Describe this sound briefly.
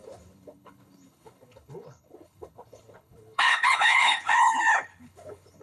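Roosters crowing.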